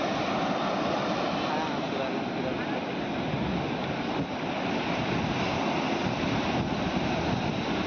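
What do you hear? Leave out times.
Ocean surf breaking steadily on a sandy beach, a continuous rushing noise with no let-up.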